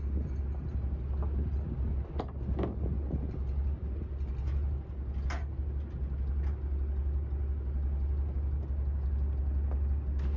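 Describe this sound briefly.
Small bottom-trawl fishing boat's engine running, with scattered knocks and clanks on deck.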